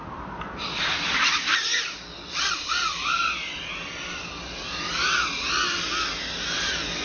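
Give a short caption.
Small 2-inch-prop FPV whoop drone's 1103 brushless motors whining in flight, the pitch swooping up and down and dropping out briefly several times.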